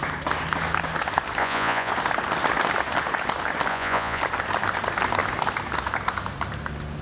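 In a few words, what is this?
applause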